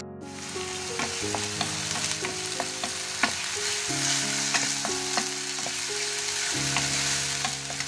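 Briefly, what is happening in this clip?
Curry ingredients sizzling in hot oil in a cooking pan, stirred with a utensil that clicks against the pan now and then.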